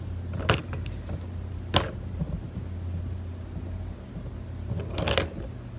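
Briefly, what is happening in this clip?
Handling noise as colored pencils and paper are moved about on a desk.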